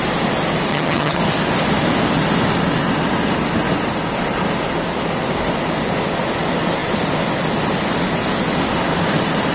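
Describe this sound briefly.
Small waves washing and breaking against shoreline rocks.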